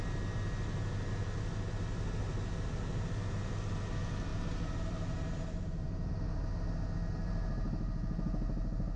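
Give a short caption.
Helicopter cabin noise in flight: the rotor and engine drone loud and steady, with strong low tones.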